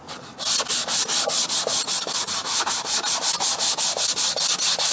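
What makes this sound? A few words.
sandpaper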